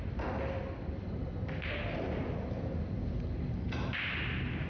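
Pool balls and cue knocking on a billiard table over the steady low hum of a busy pool hall, with the loudest knock about four seconds in as a shot is played.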